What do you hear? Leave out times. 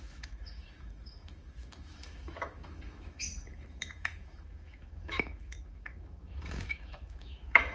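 Young zebra finch chick giving short, faint chirps scattered through, with light taps and clicks.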